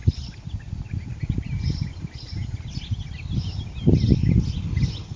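Small birds chirping over and over, over a low gusting rumble of wind on the microphone that swells loudest about three and a half to four and a half seconds in.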